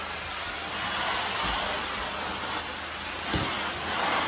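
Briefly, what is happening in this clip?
Floor-cleaning extraction wand with a squeegee head pulling rinse water off wet tile under strong vacuum suction: a steady rushing hiss that swells and dips with each pass of the wand, with a few sharp clicks along the way.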